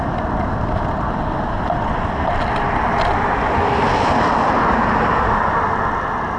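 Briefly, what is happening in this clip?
Road traffic heard from a moving bicycle over wind and tyre noise.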